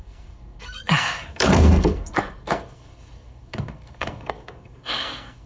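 A series of thunks and knocks: a sharp one at the start, the loudest a heavy thud a little over one and a half seconds in, then several lighter clicks and taps.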